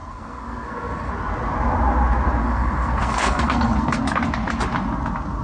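Road traffic passing outside: a low rumble that swells to a peak one and a half to two and a half seconds in and slowly fades. A few light clicks and knocks come in the middle.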